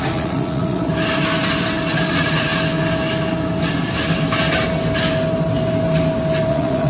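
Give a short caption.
Hot dog slices sizzling in a sauté pan over a gas burner against a steady mechanical hum and rumble.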